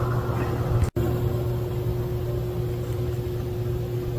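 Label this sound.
cat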